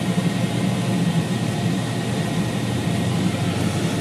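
Steady running noise of a 50-watt CO2 laser cutter's ancillary machinery (exhaust fan, air assist and chiller): an even hum with a hiss over it.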